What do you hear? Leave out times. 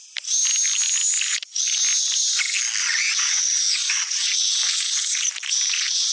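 Swiftlet lure call (suara panggil walet): a dense, continuous, high-pitched twittering and chirping of edible-nest swiftlets, played back to attract swiftlets into a nest house.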